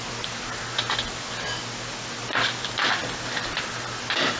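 Scattered small clicks and taps of wire and a lighter being handled on a wooden workbench, loudest about two and a half and four seconds in.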